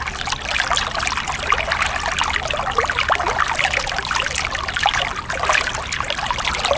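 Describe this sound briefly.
A small mountain stream pouring over rocks into a shallow pool: steady splashing and trickling, dense with small splashes, with no pause or change.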